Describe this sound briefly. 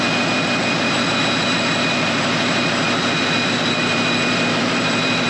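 Ship's engine room with the main engines running: a loud, steady mechanical drone with constant high-pitched whines over it.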